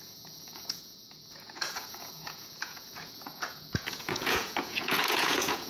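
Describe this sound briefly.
Small plastic toy cars and figurines clicking and tapping as they are handled on a tabletop.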